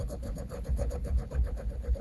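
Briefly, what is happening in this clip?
Coloured pencil scratching on paper in quick, continuous shading strokes, faint and close, with a few soft knocks.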